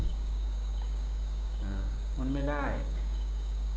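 Steady high-pitched insect chirring under a constant low hum.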